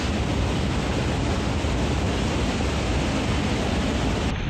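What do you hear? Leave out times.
Wind buffeting an outdoor microphone.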